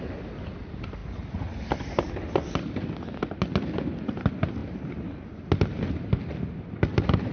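Fireworks display going off: a run of sharp bangs and crackles over a steady low rumble, with the loudest bangs about five and a half seconds in and again near the end.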